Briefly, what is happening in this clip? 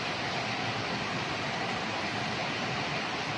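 Heavy thunderstorm downpour: a steady, even rush of rain falling on leaves and pouring off the roof edge.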